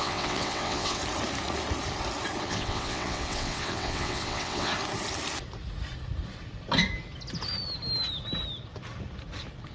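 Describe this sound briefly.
Milky halwa mixture poured into hot fat in an aluminium karahi.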